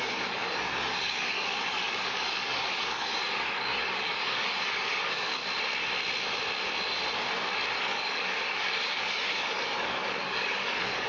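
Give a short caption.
Dash 8-Q400's Pratt & Whitney PW150A turboprop engines running with both propellers turning. It is a steady, even roar with a high whine held through it.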